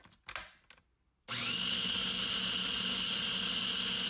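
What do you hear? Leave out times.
Small plastic food processor: a few plastic knocks and clicks as its lid is fitted.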